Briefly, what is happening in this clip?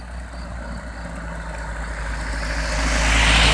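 Yamaha DTR 125 two-stroke single-cylinder motorcycle riding toward the listener.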